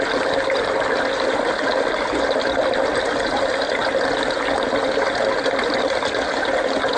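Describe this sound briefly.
Water running and trickling steadily in an aquaponics fish tank, a constant splashing with faint crackles through it.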